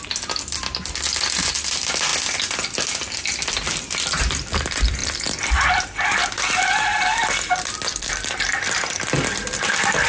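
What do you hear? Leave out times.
Peeled boiled eggs frying in shallow hot oil in a pan: a steady sizzle with dense crackling and spitting.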